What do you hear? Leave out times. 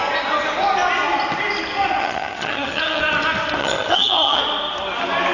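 Futsal ball being kicked and bouncing on a hard indoor court, the knocks echoing in a large sports hall, with talking going on throughout.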